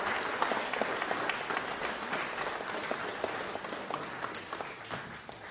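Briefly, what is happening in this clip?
Audience applause, many people clapping.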